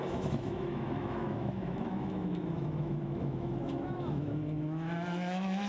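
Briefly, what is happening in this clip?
Racing car engines rising and falling in pitch as cars brake and accelerate through the circuit, one after another, with a few short sharp clicks among them.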